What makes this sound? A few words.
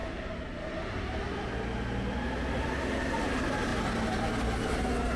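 vehicle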